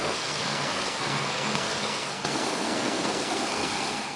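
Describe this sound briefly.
Pressure-washer jet spraying water against a mud-caked car body: a loud, steady hiss.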